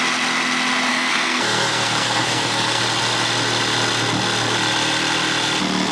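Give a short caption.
Jigsaw cutting through a wooden cabinet panel, its motor running steadily with a few shifts in tone.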